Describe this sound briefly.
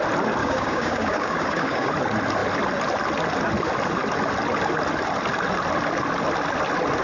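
Small, shallow rocky stream running and splashing over stones: a steady, even rush of water.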